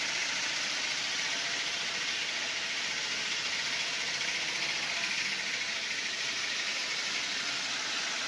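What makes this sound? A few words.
flour mill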